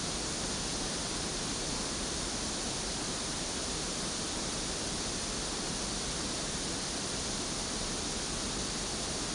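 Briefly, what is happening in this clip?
Steady pink noise test signal, an even hiss across the whole range. It is being played to measure a dynamic microphone's frequency response on a real-time analyzer.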